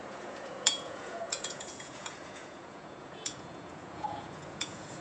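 Perforated steel ladle clinking and scraping against a stainless steel pressure cooker while cooked rice is fluffed and turned: a few sharp clinks, the loudest about a second in, with others around halfway and near the end.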